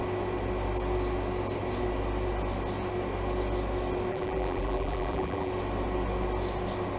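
Straight razor scraping through week-old stubble in a run of short, quick strokes, over the steady hum of a fan.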